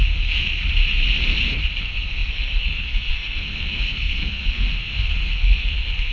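A car driving down a winding mountain road: a steady low rumble of road and engine with a steady hiss of wind and tyre noise over it.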